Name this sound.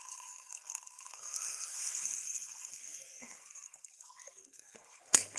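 molten plastic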